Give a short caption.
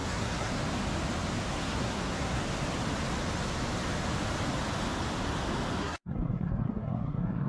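Canal water rushing through the open gates of a cross regulator, a steady loud roar of churning white water.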